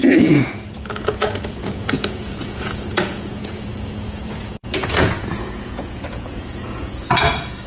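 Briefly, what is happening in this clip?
Kitchen handling sounds.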